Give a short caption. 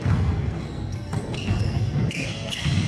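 Basketball game sounds on a hardwood gym floor: sneakers squeaking in many short, high chirps, a ball bouncing, and voices echoing in a large hall.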